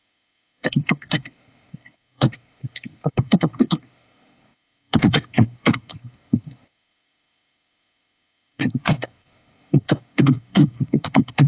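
Typing on a computer keyboard in several short bursts of rapid key clicks, with pauses between them.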